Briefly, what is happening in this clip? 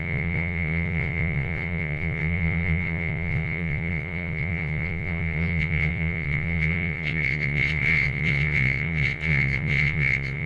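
Wind and road noise on a camera mounted on a road bicycle's handlebar while riding.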